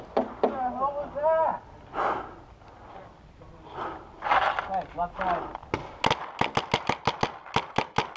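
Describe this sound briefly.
Paintball markers firing: scattered sharp pops throughout.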